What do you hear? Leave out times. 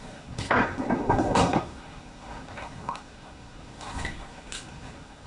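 Light clicks and knocks of hands working the plastic stand and back cover of an Acer C24-760 all-in-one PC.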